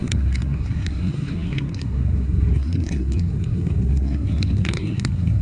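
Several cats crunching dry kibble: irregular crisp clicks of chewing, over a low steady background rumble.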